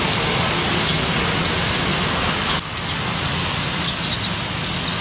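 Steady outdoor background noise, an even hiss and low rumble with no distinct events, dropping a little about two and a half seconds in.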